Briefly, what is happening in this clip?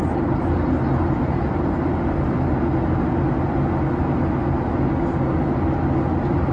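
Steady low drone of cabin noise inside a Boeing 737-800 airliner, its CFM56 turbofan engines running, unchanging throughout.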